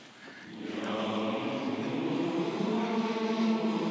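A large group of barbershop singers singing a warm-up exercise together, coming in about a second in and holding a steady sustained pitch.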